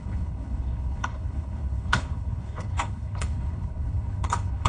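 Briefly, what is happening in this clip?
Irregular sharp metallic clicks and taps from a spanner and other hand tools on a cylinder mower's chain-drive sprocket mount while the chain is being tensioned, over a low steady hum.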